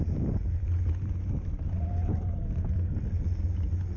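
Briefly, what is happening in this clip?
E-bike riding over a snowy trail.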